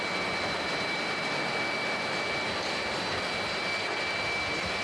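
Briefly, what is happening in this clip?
Blow moulding machine running.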